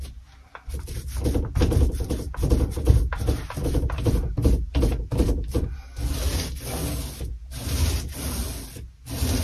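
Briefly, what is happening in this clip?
Angled Chinex-bristle paint brush stroking wet paint on the wooden panels of a door in quick, repeated rubbing strokes.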